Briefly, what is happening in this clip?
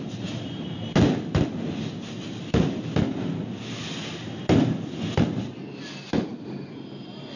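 Aerial fireworks bursting overhead: about eight sharp bangs at irregular intervals, with crackling and hissing between them.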